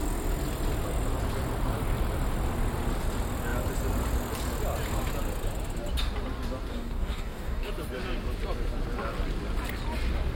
cologne, neusserstrasse, agneskirche, platz - cologne, agneskirche, fahrradmarkt
samstäglicher fahrradmarkt auf platz vor der kirche, morgens - durch lüftungsgitter durchfahrt der u-bahn
soundmap nrw: social ambiences/ listen to the people - in & outdoor nearfield recordings, listen to the people